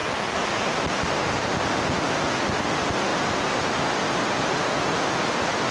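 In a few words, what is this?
rushing noise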